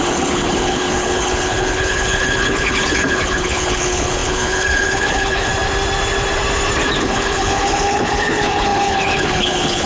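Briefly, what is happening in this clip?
Go-kart running at speed on the track: a steady whine over rumbling noise.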